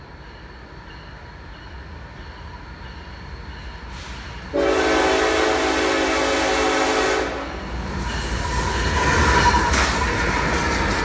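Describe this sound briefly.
A CSX mixed freight train approaches, its rumble growing steadily louder.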